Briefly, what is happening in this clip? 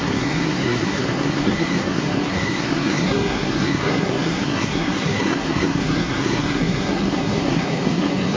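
Helicopter cabin noise in flight: the steady drone of the engine and rotors heard from inside the cabin.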